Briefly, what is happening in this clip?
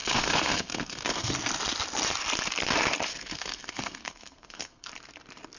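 Foil trading-card packs being torn open and crinkled by hand.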